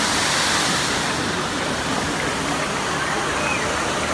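Steady rushing hiss of the Dubai Fountain's water jets falling back as spray into the lake.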